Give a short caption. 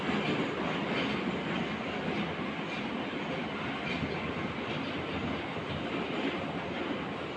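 81-541.2 metro car running at speed through a tunnel, heard from inside the passenger saloon.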